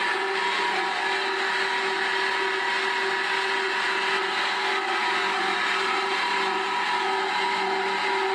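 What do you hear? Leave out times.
Cross-flow water turbine and its generator running steadily. A loud, even mechanical hum with a strong constant whine sits over a rushing noise.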